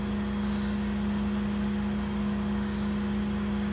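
Steady electrical hum: one low tone with fainter overtones above it, unchanging throughout.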